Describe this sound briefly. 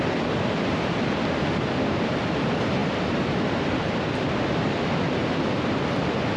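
Loud, steady rushing of whitewater in the Niagara River rapids above the American Falls.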